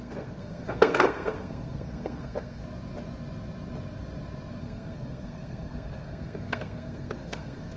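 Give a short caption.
Scattered small clicks and taps of hands and a tool working the terminal nuts on a generator's alternator connection board.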